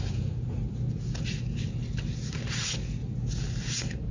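Trading cards being handled and slid past one another, giving three short swishes, the loudest near the middle, over a low steady hum.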